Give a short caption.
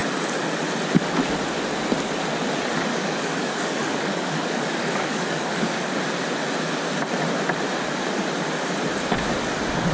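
Whitewater rapid rushing steadily around a kayak.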